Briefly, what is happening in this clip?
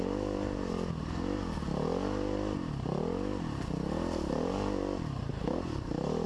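Dirt bike engine ridden hard off-road, revving up and down all the time as the throttle is worked.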